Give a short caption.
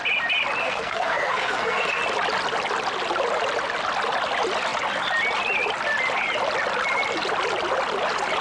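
River water flowing steadily, with short high bird calls coming in a few brief clusters over it.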